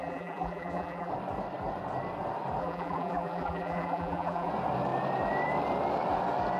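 Vorwerk Thermomix motor and blade pureeing hot pumpkin soup: a loud whirring with a whine that rises in pitch and grows louder as the speed is raised from level 5 toward level 9.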